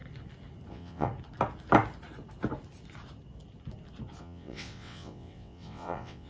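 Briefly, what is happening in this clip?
Silicone spatula stirring flour into wet batter in a glass mixing bowl: soft scraping with scattered sharp knocks against the glass.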